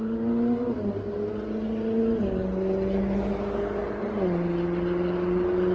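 Ferrari 458 Italia's flat-plane-crank V8 through an Fi valvetronic exhaust, accelerating through the gears. The engine note climbs slowly, then drops in pitch with an upshift about half a second in, about two seconds in, and about four seconds in.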